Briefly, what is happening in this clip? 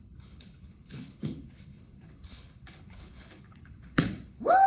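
Tube of refrigerated crescent roll dough being opened: the paper wrapper crackles as it is peeled.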